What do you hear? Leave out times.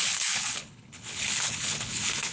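Plastic bubble wrap crinkling and rustling in irregular bursts as it is pulled off a scooter wheel and crumpled in the hands.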